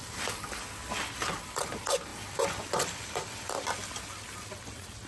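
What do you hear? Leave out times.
Metal spatula knocking and scraping against a steel wok while stir-frying pork offal with shallots and chilies.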